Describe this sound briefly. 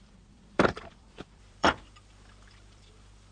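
Rusty metal coffee grinder parts clinking and knocking as they are handled and set down.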